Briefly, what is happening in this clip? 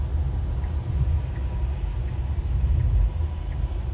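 Cabin road noise of a Tesla Model Y, an electric car, driving at highway speed on a wet road: a steady low rumble of tyres and wind with no engine sound.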